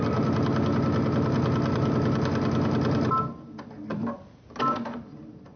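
Brother XV Dream Machine sewing a straight stitch: it speeds up to a fast, even run of needle strokes and stops just under three and a half seconds in. A short two-tone beep sounds as it stops, and another beep about a second and a half later.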